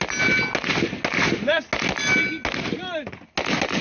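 AR-15 carbine fired in an uneven string of about ten shots, the last four in quick succession. Twice a hit steel target rings on with a steady high tone.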